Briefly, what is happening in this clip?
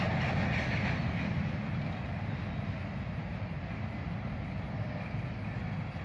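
Covered hopper cars of a freight train rolling past, steel wheels rumbling steadily on the rails with a clickety-clack over the joints.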